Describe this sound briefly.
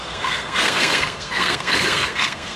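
Radio-controlled scale rock crawler climbing over creek rocks: its electric motor and drivetrain whine in short bursts, and the tyres and chassis scrape and click on stone.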